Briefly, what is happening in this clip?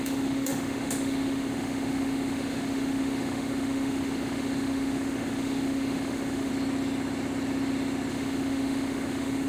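Steady machine hum from a running motor, one even pitch with no change.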